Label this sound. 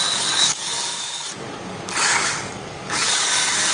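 drill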